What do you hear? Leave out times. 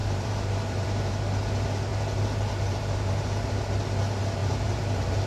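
Steady low hum with an even hiss behind it, unchanging throughout.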